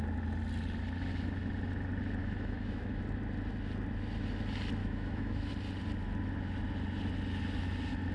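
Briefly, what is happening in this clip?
Suzuki Inazuma GW250's parallel-twin engine running steadily while the motorcycle cruises along the street.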